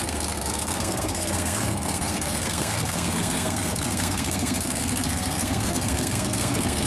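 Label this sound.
car engine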